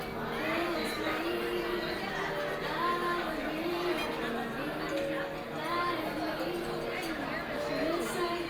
New Taipei City Government, Taiwan - In the restaurant
in the Wedding restaurant, Binaural recordings, Sony PCM D50+ Soundman OKM II